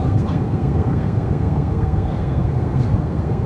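Steady road and engine rumble heard inside the cabin of a car driving along.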